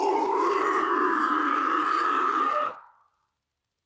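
Isolated deathcore vocal: one long, harsh screamed note held steadily, cutting off about three seconds in.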